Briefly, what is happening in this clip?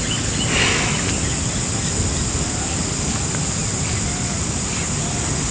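Steady high insect drone over a low outdoor background.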